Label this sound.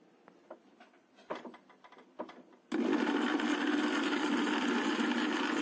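mixer grinder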